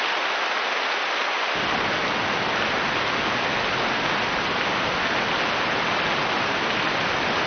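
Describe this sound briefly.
Steady rain and wind.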